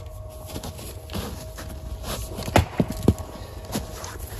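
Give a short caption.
Axe blows splitting a round of dead oak on a chopping block.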